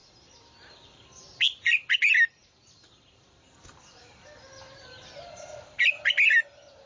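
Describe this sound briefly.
Red-whiskered bulbul singing.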